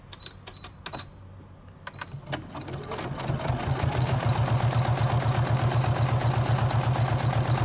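A few light clicks, then a domestic sewing machine speeds up about two and a half seconds in and runs steadily, sewing a zigzag stitch through several layers of denim with a fast, even rhythm.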